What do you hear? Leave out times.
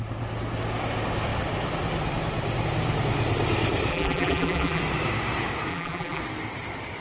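Passenger train hauled by two diesel-electric locomotives in double traction approaching and passing through.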